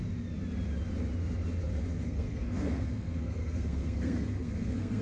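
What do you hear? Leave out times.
Boosted LS V8 drag-car engine heard from inside the cabin, settling to a steady, loud idle after a rev.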